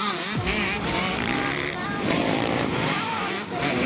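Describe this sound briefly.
Several motocross dirt bikes racing over a dirt track, their engines revving up and down again and again as the riders take the jumps. Indistinct voices are heard alongside.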